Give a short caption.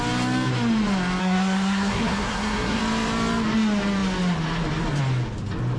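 Fiat Uno race car's engine, heard from inside the cabin, revving up and dropping back over and over as the car accelerates and slows through a cone slalom.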